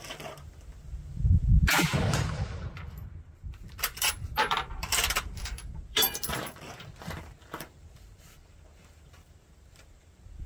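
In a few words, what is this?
rifle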